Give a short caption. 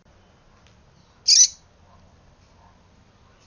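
Female double-collared seedeater (coleiro) calling.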